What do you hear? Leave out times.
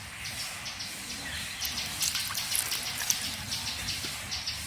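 Water poured from a terracotta pot into a clay bowl of rice flour and worked by hand into a thin batter, with wet splashing and dripping in quick repeated strokes.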